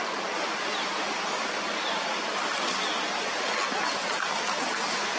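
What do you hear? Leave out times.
Steady rushing of a waterfall or fast creek.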